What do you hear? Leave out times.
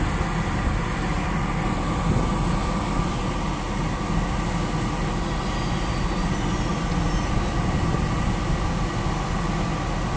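FS E412 electric locomotive pulling a freight train slowly away from a standstill.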